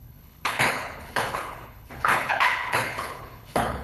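Table tennis rally: the ball being struck by paddles and bouncing on a wooden table, a run of about five sharp, briefly ringing clicks less than a second apart.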